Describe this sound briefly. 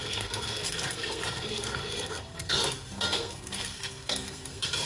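An egg sizzling in hot oil in a wok as a spatula scrapes and stirs it into a soft scramble.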